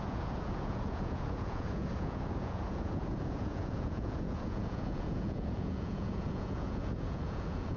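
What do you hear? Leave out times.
Motorcycle cruising steadily at highway speed: wind rushing over the microphone, with a steady engine drone and tyre noise under it.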